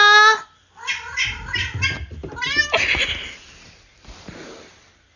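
Domestic cat meowing loudly several times in quick succession: one long, steady call first, then a run of shorter calls. About two and a half seconds in comes a rustling noise that fades away.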